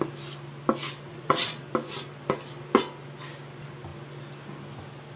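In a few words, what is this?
cookware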